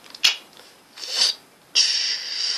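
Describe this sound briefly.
Breathy noises close to a microphone.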